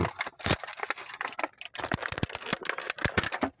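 Crinkling and crackling of a clear plastic package being handled: a dense, irregular run of sharp clicks.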